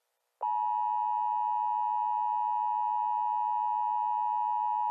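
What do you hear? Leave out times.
Emergency Alert System alert tones.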